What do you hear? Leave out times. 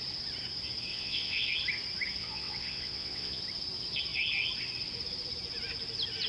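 Steady high-pitched insect drone, with bird chirps and trills coming and going over it.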